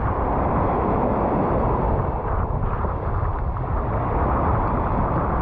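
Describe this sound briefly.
Sea waves washing and foaming over shoreline rocks, with wind buffeting the microphone in a steady low rumble.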